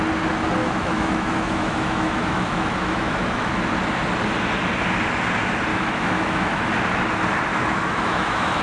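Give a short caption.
Steady traffic noise: an even roar of passing vehicles.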